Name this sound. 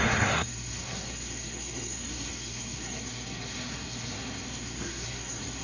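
hum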